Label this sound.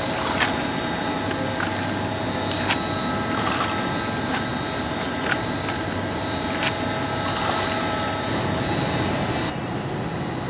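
bait splash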